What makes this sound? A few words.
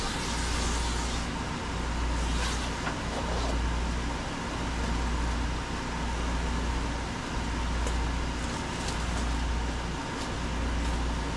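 low rumble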